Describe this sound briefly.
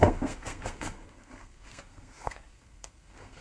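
Tarot cards being shuffled.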